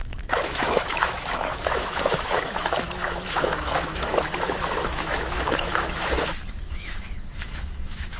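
Feet wading through shallow water, splashing and sloshing steadily, cutting off suddenly about six seconds in. A quieter stretch follows with a few short rising chirps.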